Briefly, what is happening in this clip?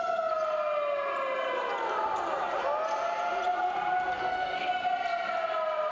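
A basketball being dribbled on the wooden floor of a sports hall, under the voices of players and spectators during play.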